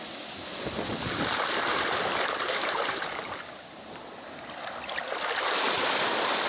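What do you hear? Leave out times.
Small waves breaking and washing up a sandy beach.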